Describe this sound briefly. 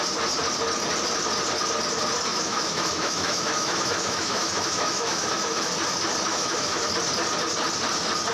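Several flywheel-driven screw-making machines running together: a loud, steady mechanical clatter with a constant high ringing tone and hiss over it.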